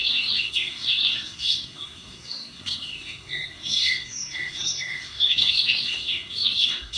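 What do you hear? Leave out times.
Caged canaries singing.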